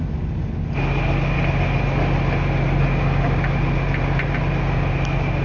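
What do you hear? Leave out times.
A semi truck's diesel engine running steadily.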